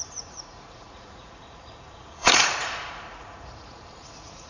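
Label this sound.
air rifle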